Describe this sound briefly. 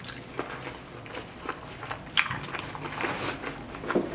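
Close-miked eating of a shrimp taco: biting and chewing.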